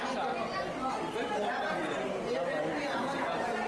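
Chatter: several people's voices talking over one another.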